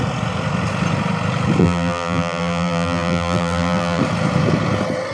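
Kubota tractor's diesel engine running steadily under load while its rear rotary tiller churns dry soil. The sound grows louder and rougher near the end as the tractor passes close by.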